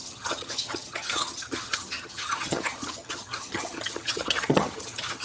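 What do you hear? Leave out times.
Close-up eating sounds of crispy fried chicken wings: irregular crunching bites, chewing and lip-smacking, with occasional clicks of chopsticks on bowls.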